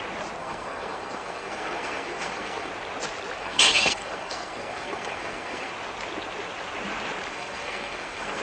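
River rushing faintly and steadily, with one brief loud scrape about three and a half seconds in.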